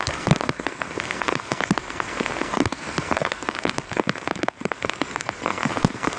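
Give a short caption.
Rain shower falling, with a dense, irregular stream of sharp drop hits close to the microphone over a steady hiss.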